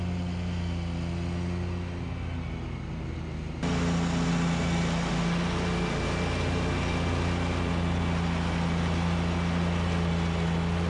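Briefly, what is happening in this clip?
Stand-on zero-turn lawn mower's engine running steadily while it cuts grass.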